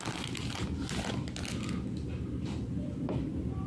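Foil wrapper of a Topps baseball card pack crinkling and tearing as it is pulled open, with dense crackling over the first two seconds. It then quietens to a few faint clicks and rustles as the cards are handled.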